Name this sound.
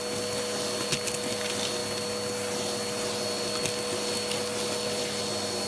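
vacuum cleaner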